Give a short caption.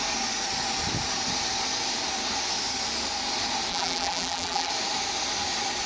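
LMS Royal Scot class steam locomotive 46100 hissing steam from its cylinders as it moves slowly, with open drain cocks blowing.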